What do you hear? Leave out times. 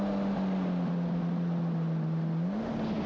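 Yamaha GP1800R SVHO personal watercraft's supercharged four-cylinder engine running hard under load, over a rush of wind and water.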